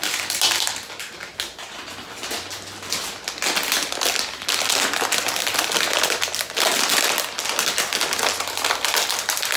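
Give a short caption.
Plastic candy bag crinkling and rustling in irregular bursts as it is handled and torn open.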